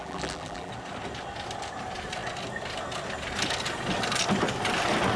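Narrow-gauge steam tank locomotive passing slowly close by, its wheels and motion clicking and clanking. A hiss of steam from its cylinder drain cocks grows louder as it comes alongside in the second half.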